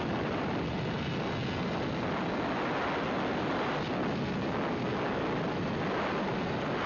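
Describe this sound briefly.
Loud, steady wind roar over a 2001 Yamaha YZF-R6's 600cc inline-four running at high revs near full throttle, at roughly 120 to 150 mph.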